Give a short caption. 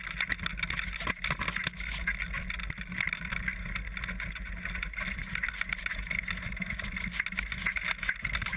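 Continuous rumbling wind buffeting on a bike-mounted camera's microphone, with a constant clatter of small knocks and rattles as the mountain bike jolts down a rough, rocky single-track trail.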